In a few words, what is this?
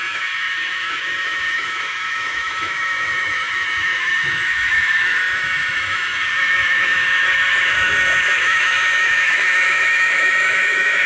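toy train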